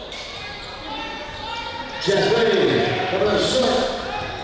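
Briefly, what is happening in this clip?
Live basketball game sound in a gym: a basketball dribbling and bouncing on the hardwood floor among indistinct shouts and chatter from players and the crowd, echoing in the hall.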